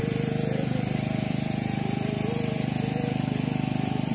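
An engine running steadily at idle, with a fast even pulse.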